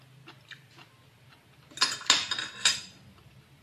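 Metal spoon and fork clinking against a ceramic soup bowl: a few light taps, then several sharper clinks about one and a half to two and a half seconds in as the utensils are set down in the bowl.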